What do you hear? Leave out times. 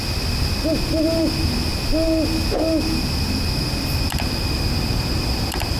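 Owl hooting in several short runs of two or three low hoots over a steady high trill of crickets.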